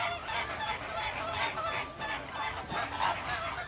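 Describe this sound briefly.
A flock of flamingos honking: many short, goose-like calls overlapping without a break.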